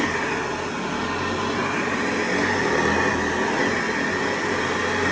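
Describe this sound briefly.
1962 Hoover Convertible Model 68 upright vacuum cleaner running on shag carpet, its steady hum shifting as it is pushed back and forth.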